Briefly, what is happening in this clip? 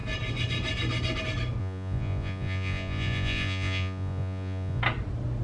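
A hand rubbing a thin lime-and-water paste over the surface of a clay pot to cure it before first use.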